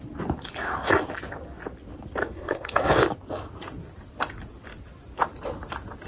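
Close-miked chewing of a mouthful of fatty pork curry and rice: irregular mouth and chewing sounds, loudest about two and a half seconds in.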